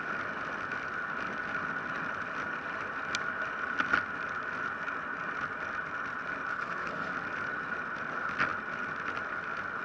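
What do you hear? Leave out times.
Steady rush of wind and tyre noise from a bicycle coasting downhill on asphalt, with a constant mid-pitched hum and a few short sharp clicks or knocks.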